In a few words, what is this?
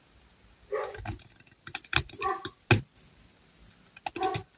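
blade on wood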